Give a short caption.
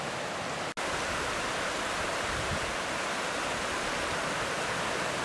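Hot spring water running steadily down the side of a mineral cone, a continuous rush of splashing water.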